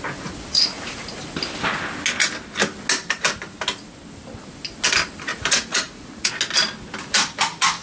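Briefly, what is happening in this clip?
Gunshots from other shooters on a busy range.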